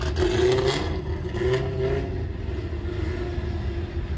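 A car engine running, its pitch swelling briefly about half a second in and again near two seconds, over a steady low rumble.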